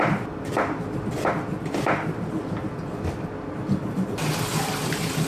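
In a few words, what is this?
knife chopping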